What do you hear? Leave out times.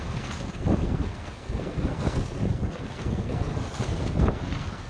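Wind rumbling on the microphone over water sloshing and splashing around a kayak as it is paddled, in an uneven surge.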